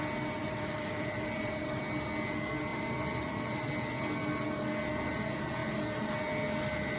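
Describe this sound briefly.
Machinery of a plastic film recycling line running steadily: shredder, belt conveyor and drive motors make a loud, even noise with several steady humming and whining tones.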